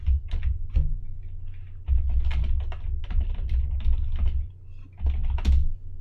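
Typing on a computer keyboard: a run of quick keystrokes, a few scattered presses at first and then a fast burst of typing with a short pause about three-quarters of the way through.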